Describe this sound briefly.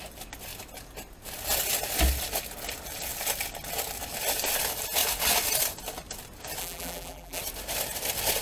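Clear plastic stamp packaging crinkling and rustling in irregular bursts as it is handled and unwrapped.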